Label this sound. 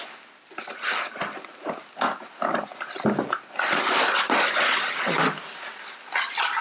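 packaging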